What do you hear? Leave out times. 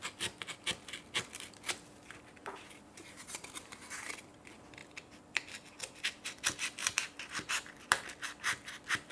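Craft knife blade cutting through foam core board, a quick run of short scratchy strokes as the blade is drawn along the outline, coming in several runs with brief pauses.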